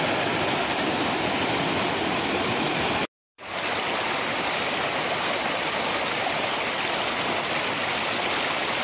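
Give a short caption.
Fast river water rushing over boulders in rapids: a loud, steady rush.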